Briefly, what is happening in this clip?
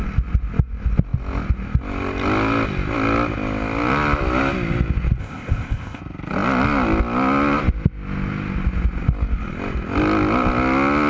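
Motocross dirt bike engine, heard from the rider's helmet, revving hard and falling back over and over as the rider works the throttle and gears around the track.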